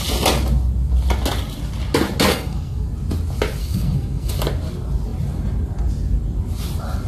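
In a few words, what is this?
rustling, rooster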